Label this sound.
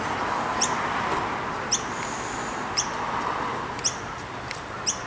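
bird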